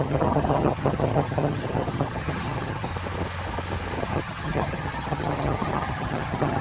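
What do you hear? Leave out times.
Tractor pulling a Göweil G1 Kombi baler-wrapper, its engine and the baler running steadily with a low hum, under heavy wind buffeting on the microphone.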